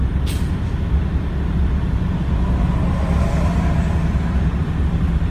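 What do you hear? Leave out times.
Steady low rumble of idling engines in stalled highway traffic.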